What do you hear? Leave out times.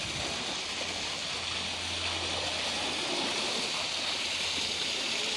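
Water in a polar bear's swimming pool: a steady rushing wash with splashing and sloshing as the bear swims.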